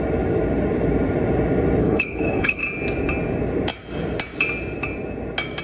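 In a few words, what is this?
hammer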